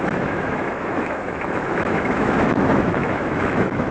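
Wind rushing over the camera's microphone as a skier descends a groomed run, mixed with the hiss of skis on snow; a steady rushing noise that swells a little partway through.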